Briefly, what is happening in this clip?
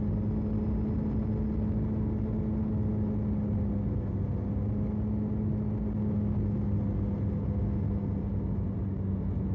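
BMW maxi scooter's engine and stock exhaust running steadily at highway cruising speed, heard from the rider's seat under a constant rush of wind. The engine note dips briefly now and then as the throttle eases.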